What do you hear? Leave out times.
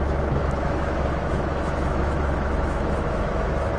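Boat's engine running steadily, a low even rumble.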